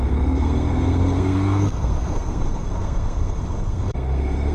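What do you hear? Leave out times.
Vitacci Raven 250 dual-sport motorcycle's 229cc air-cooled single-cylinder engine under way.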